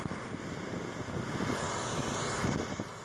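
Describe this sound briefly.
1976 New Holland 1530 combine harvester running while harvesting grain.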